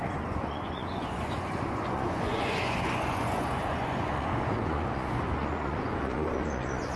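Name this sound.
outdoor ambience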